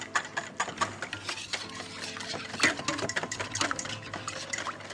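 Cream being whipped by hand with a wire balloon whisk in a stainless steel bowl, the wires clicking and scraping rapidly and unevenly against the metal. The cream is being whipped toward stiff peaks.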